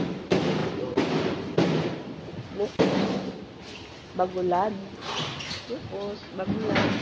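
Irregular loud knocks and thuds, about one a second, amid people's voices.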